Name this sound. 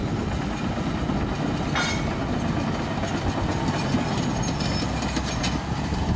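bulldozer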